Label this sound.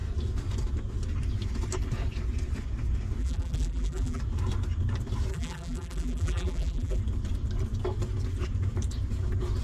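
puppies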